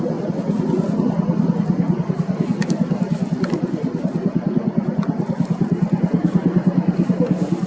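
A low engine drone with a fast, even pulse, steady throughout, with a few faint sharp clicks in the middle.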